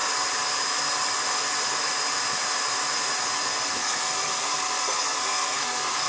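Hair dryer running steadily at full power, fed from a 12 V battery through an inverter.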